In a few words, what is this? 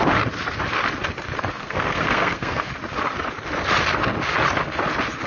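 wind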